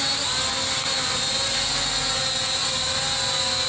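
JY019 toy quadcopter's propeller motors whining steadily as it hovers, several steady pitches held at an even level.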